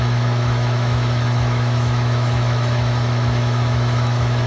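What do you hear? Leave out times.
G0704 milling machine's spindle running with a steady hum while a cutter bores a counterbore in a metal plate.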